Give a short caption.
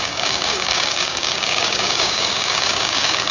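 Ground fountain firework spraying sparks: a steady, dense crackling hiss.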